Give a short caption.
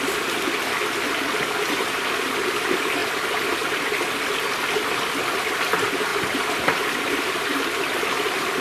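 A small woodland stream running steadily over rocks, with a couple of faint clicks.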